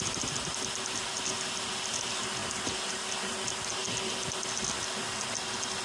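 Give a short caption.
ZeroG Mercury 1.1 CoreXY 3D printer printing a Benchy at high speed (400 mm/s, 40k acceleration): the stepper motors buzz and chatter through rapid back-and-forth moves over a steady cooling-fan hiss.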